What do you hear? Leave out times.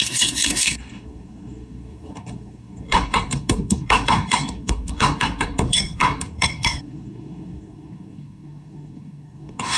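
A metal whisk clinking against a cup in quick strokes.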